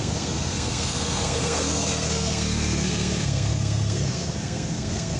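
A low engine hum from a motor vehicle, swelling about two seconds in and easing off again.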